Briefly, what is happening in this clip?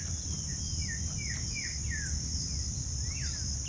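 Forest ambience: a steady, high insect trill throughout, with many short, quick descending bird chirps over it and a low rumble underneath.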